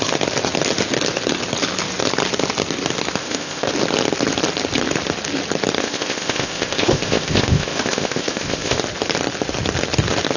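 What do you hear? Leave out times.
Heavy rain falling steadily: a dense, even patter of countless drops.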